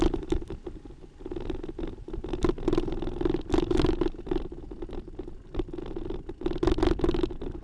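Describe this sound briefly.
Bicycle jolting over a rough dirt path, heard from a camera on the bike: continual irregular rattling and knocking over a low rumble.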